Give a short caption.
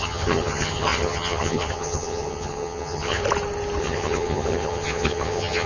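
Feet wading and splashing through shallow, muddy pond water in irregular steps, over a steady faint hum.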